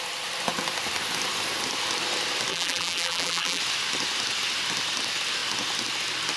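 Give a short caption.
N-scale model train, an EF66 electric locomotive pulling blue coaches, rolling past on model track.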